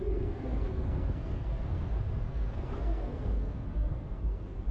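Wind buffeting the microphone on the open deck of a moving cruise ship, a gusty low rumble over a steady rush of sea and wake.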